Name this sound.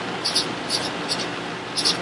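marker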